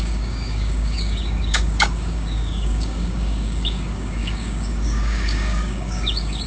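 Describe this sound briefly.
Birds calling around a yard: many short scattered chirps and a few harsher calls, over a steady low rumble.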